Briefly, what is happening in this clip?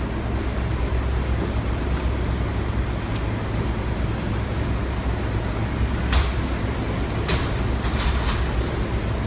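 Mack MR garbage truck's diesel engine idling steadily while cardboard and boxes are tossed into its McNeilus rear-loader hopper.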